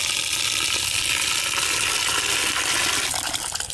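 Water poured in a steady stream into a pot of chopped tender bamboo shoots, filling it so the pieces can soak. The pouring dies down a little after three seconds in.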